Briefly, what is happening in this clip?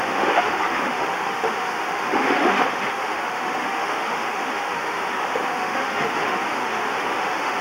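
Rushing white water of a rocky stream's rapids, a steady rush with a few brief louder splashes as people wade through the current.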